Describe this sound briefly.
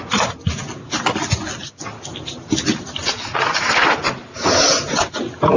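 Classroom background noise.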